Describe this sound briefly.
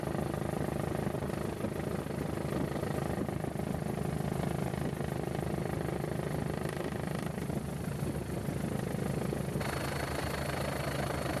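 Helicopter engine and rotor noise heard on board: a loud, steady drone.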